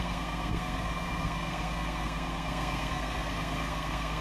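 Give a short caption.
PACCAR PX-8 8.3-litre diesel engine of a Peterbilt 337 running steadily while its hydraulic crane is worked and the boom folded down.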